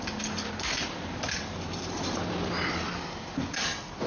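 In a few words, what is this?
paint jars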